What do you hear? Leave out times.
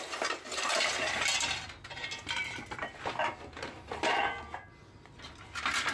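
Poles, pipes and sticks of junk being shifted about in and around a plastic crate, clattering and clinking on and off with several loud knocks.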